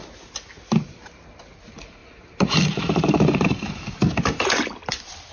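A small toy monster truck set down with a knock, then running down a track of wooden popsicle sticks with a rattling clatter for about two seconds, ending in a few sharp knocks as it tumbles off the end into a plastic tub of water.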